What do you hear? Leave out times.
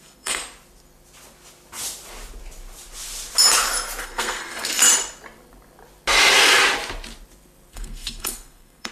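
Clicks and rubbing of small metal parts being handled, with a sharp knock.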